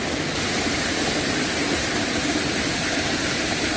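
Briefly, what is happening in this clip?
Steady rush of flowing river water, with no breaks or distinct splashes.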